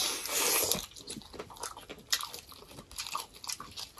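A crisp, loud crunch as a thick slice of raw cucumber is bitten, lasting about the first second. It is followed by close-miked chewing: small wet crunches and mouth clicks.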